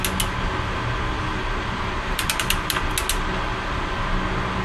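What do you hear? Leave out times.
Ratchet wrench clicking in three quick runs of several clicks each as the oil drain plug is tightened, its sealing washer squashing down.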